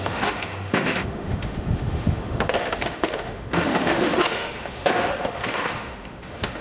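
Skateboard wheels rolling on asphalt, broken by several sharp clacks of the board hitting the ground as flat-ground tricks are tried.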